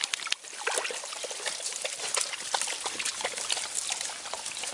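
Water splashing and trickling in a yellow plastic tub as a puppy wades in it, with many small irregular splashes.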